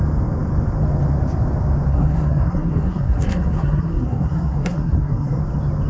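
A boat motor humming low and steady, with a couple of faint sharp clicks partway through.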